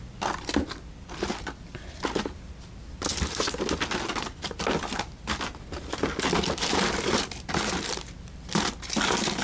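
Hand rummaging through a cardboard box of fishing tackle in plastic blister packs and bags: plastic packaging crinkling and rattling, with sharper clicks now and then. It gets busier from about three seconds in.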